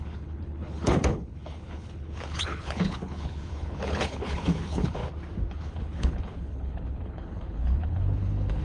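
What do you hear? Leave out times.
Boat engine, first a few knocks.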